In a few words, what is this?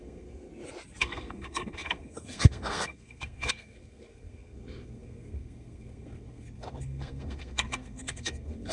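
handling noise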